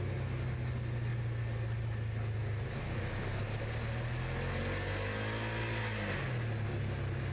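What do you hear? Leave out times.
Polaris RZR 570's single-cylinder engine running under way through its CVT with a Dalton clutch kit, heard from the seat.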